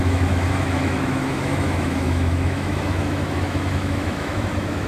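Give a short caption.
Large Liebherr R 984 hydraulic excavator working: its diesel engine drones steadily under load while it digs and swings a bucket of earth.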